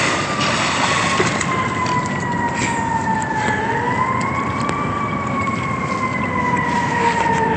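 Emergency vehicle siren wailing: its pitch falls slowly, rises again about four seconds in, then falls once more. A brief burst of water splashing at the very start.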